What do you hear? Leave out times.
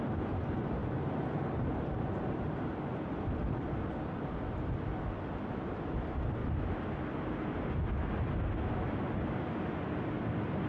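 Jet engines of a Boeing 787 Dreamliner (GEnx turbofans) during landing and rollout: a steady jet rumble with a faint humming tone.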